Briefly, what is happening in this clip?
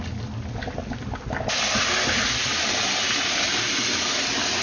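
Kitchen tap running hard into a stainless steel sink, pouring over cooked thin noodles in a steel colander as they are rinsed.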